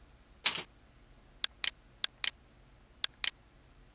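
Computer mouse button clicking: three pairs of short, sharp clicks, the two clicks of each pair a fifth of a second apart, after a duller tap near the start.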